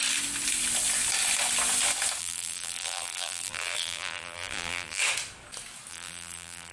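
Mussels, lemongrass and vegetables sizzling and being stirred in a hot nonstick wok, with a few sharp clatters of mussel shells about four to five seconds in as the pan is tossed. The sizzle then drops to a quieter steady hiss as coconut milk is poured in.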